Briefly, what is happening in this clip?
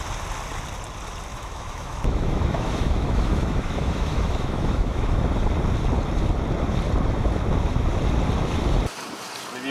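Wind buffeting the microphone of a camera mounted on the outside of a moving car, with the tyres hissing through shallow water on the flooded salt.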